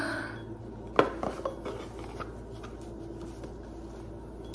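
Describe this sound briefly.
A ribbon-tied cardboard gift box being opened by hand.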